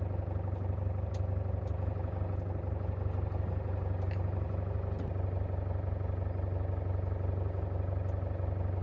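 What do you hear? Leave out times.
Fishing boat's engine running steadily with a constant low hum. There are a few faint clicks.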